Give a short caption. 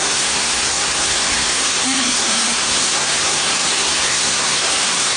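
Waterfall, a steady rush of falling water.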